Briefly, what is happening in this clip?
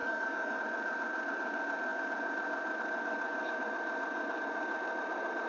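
Model train running on the layout: a steady whir of the motor and wheels on the track.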